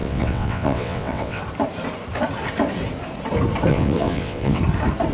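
Automatic case packer running: a steady mechanical din with frequent, irregular clacks and clinks as glass jars move along its conveyors.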